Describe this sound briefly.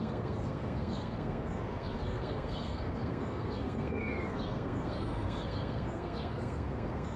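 Steady background noise with birds chirping now and then, in short calls and a few gliding notes.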